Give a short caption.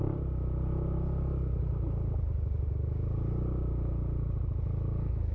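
Motorcycle engine running steadily while riding over a rough gravel trail.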